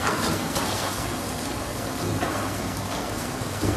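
Potato filling frying in hot oil in a nonstick pan: a steady sizzle.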